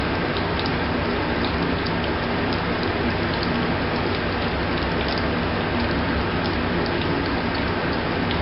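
Young kittens licking chicken baby food off a plastic spoon: faint, irregular little licking clicks over a steady hiss and low hum.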